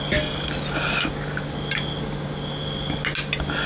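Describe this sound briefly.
A metal spoon clinking against a steel bowl of chicken curry as curry is spooned out: a handful of short, sharp clinks.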